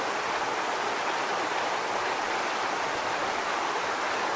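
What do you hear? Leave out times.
Waterfall: a steady, unbroken rush of falling and splashing water, bright and hissy with little deep rumble.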